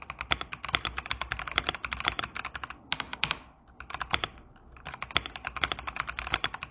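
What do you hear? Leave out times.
Fast typing on a Royal Kludge RK H81 mechanical keyboard with linear RK SkyCyan switches: a rapid, continuous run of keystroke clacks, with a few short pauses.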